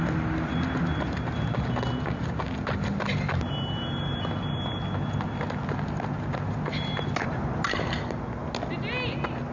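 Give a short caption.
Softball fielding drill.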